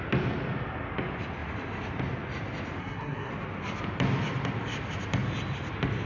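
Chalk writing on a blackboard: a steady scratching of the chalk, with a few sharper taps as strokes begin.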